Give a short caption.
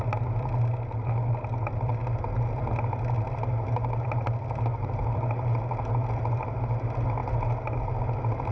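Steady rumble and hiss of a bicycle riding on wet pavement, heard through a handlebar-mounted action camera: wind on the camera plus tyre and road vibration, with scattered clicks and knocks.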